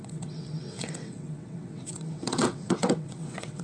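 Double-sided tape pulled off its roll and cut into a strip with scissors: a short rasp about half a second in, then a cluster of sharp snips and clicks about two and a half seconds in.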